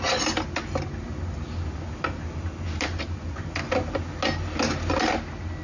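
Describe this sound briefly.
Kitchen utensils clinking and clattering against each other and the plastic utensil holder as they are put in and moved about.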